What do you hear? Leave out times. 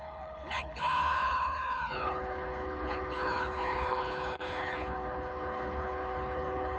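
Arena sound system playing the team's intro.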